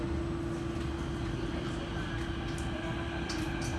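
Kawasaki–CRRC Sifang CT251 metro train heard from inside the car as it pulls away from a station: a steady hum and low rumble from the running gear, with the traction motors' whine rising in pitch as it picks up speed. This set has flat wheels.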